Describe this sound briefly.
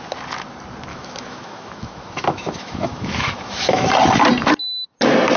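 Plastic bag of chocolate chips crinkling as it is handled and poured.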